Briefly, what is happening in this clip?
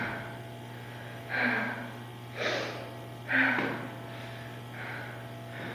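A person breathing hard.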